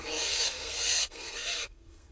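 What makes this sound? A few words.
barn owl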